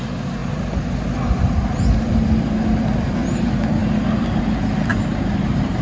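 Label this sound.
vehicle engine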